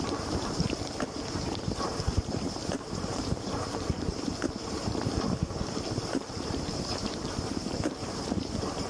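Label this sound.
dishwasher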